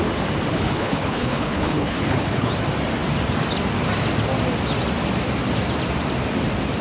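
Steady outdoor background hiss with short, high bird chirps, clustered about two and a half to five seconds in.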